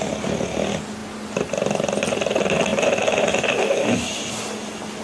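English bulldog snoring, two rattling breaths, the second longer and louder.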